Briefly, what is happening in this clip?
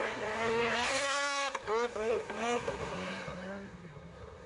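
Two-stroke snowmobile engine running loud, its revs rising and falling as the sled rides toward and past.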